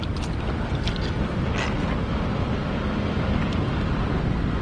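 Low, steady rumble of wind buffeting the microphone, with a few small splashes of hands moving in shallow water in the first two seconds.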